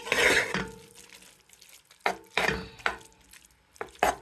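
A spoon stirring and scraping through rice noodles and prawns in a pot, with several short knocks of the spoon against the pot.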